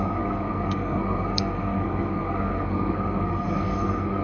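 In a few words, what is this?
hair clip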